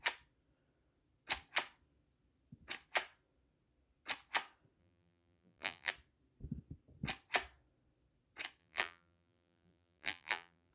Sound effects > Objects / House appliances
OBJOffc-Samsung Galaxy Smartphone Three Hole Paper Punch, Punching Holes, No Paper Nicholas Judy TDC
A three hole paper punch punching holes without paper.
three-hole, holes, Phone-recording, punch, paper-punch, foley